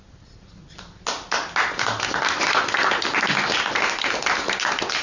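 Audience applauding: after a short pause, many hands start clapping just over a second in and keep on as a dense, irregular patter.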